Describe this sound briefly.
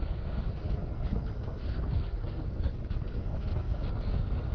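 Airflow buffeting the microphone during a paraglider flight: a steady, low rushing wind noise.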